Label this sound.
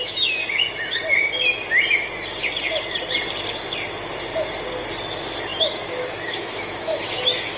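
birds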